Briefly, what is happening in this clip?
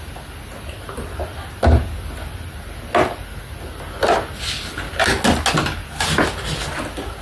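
Scattered light plastic clicks and taps as white PTFE filament tubes are handled and pushed into the push-fit tube couplers on the back of a 3D-printer filament box.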